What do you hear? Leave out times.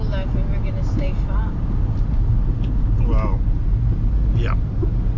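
Steady low rumble of a car's engine and tyres heard inside the cabin while driving, with a few faint snatches of voice.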